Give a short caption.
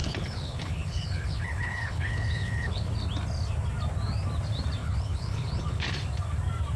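Small birds chirping and whistling in many short, quick calls over a steady low rumble.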